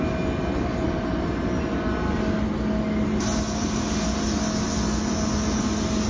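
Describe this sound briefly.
CNC milling machine cutting a metal boat propeller under flood coolant: a steady machining drone with a constant whine from the spindle and cutter, over the hiss of coolant spray.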